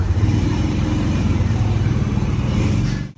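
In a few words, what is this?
vehicle engine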